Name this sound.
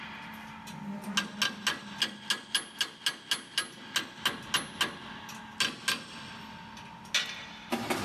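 hammer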